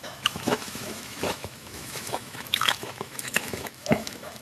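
Close-up chewing of a crisp battered fritter, with irregular crunches.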